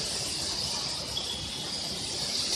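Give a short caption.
Battery-case heat-sealing press and factory machinery running with a steady high hiss.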